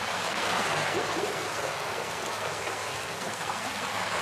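Steady outdoor rushing noise with no distinct events, of the kind made by wind and open-air surroundings.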